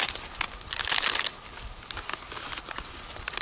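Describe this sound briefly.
Crinkly plastic chip bag of Doritos being handled.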